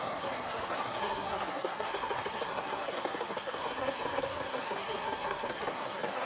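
Shantui crawler bulldozer at work: its diesel engine running under a steady, dense clatter from the steel tracks.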